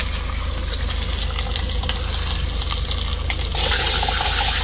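Chilli and garlic frying in a pan, a steady sizzle with small pops and crackles. About three and a half seconds in, the sizzle suddenly turns louder and brighter.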